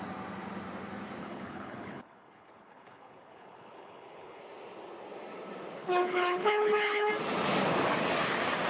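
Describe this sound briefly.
A Class 43 HST passing at speed, its noise fading away.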